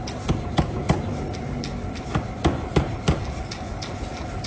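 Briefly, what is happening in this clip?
Hammer blows on red-hot steel being forged into a hammer head. The strikes come in quick bursts of several, with short pauses between, over a steady machine hum.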